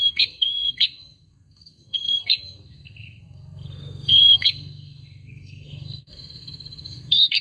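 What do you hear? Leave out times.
A caged prenjak repeats a sharp, high, clipped call.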